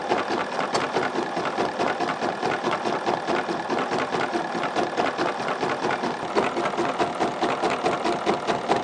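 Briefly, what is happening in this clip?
BERNINA 780 embroidery machine stitching steadily with metallic thread, a rapid, even clatter of needle strokes.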